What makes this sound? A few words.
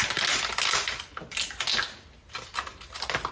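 kitchen utensils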